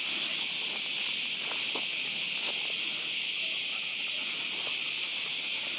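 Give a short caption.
Cicadas singing in a steady, high-pitched chorus, with scattered footsteps and rustles through dry vegetation.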